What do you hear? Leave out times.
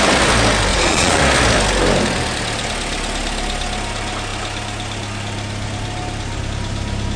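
1967 Triumph TR4's four-cylinder engine on a cold start.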